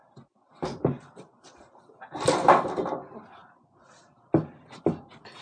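A small basketball striking an over-the-door mini hoop: sharp thumps of the ball against the backboard and door, twice about half a second in and twice near the end, with a longer, louder rattling clatter about two seconds in.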